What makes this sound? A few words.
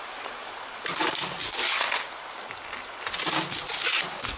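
shovel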